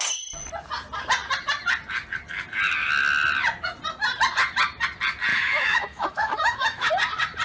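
A husky yowling and whining in a rapid run of short, high-pitched cries, with one longer held cry about two and a half seconds in.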